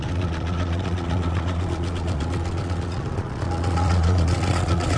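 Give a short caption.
Carlton stump grinder running hard with its cutter wheel chewing into a tree stump: a steady engine under load with the rattle of the teeth and chips.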